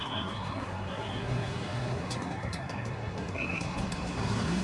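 Escort motorcycles and a police car of a bicycle race's motorcade pass along a city street, their engines a steady rumble that grows louder near the end as a motorcycle comes close.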